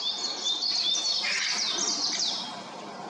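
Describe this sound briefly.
Common chiffchaff singing: long bouts of quick, high, repeated notes with short pauses between them. A few harsher, lower calls from Eurasian magpies break in now and then.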